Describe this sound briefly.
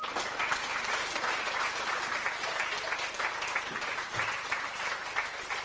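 Audience clapping.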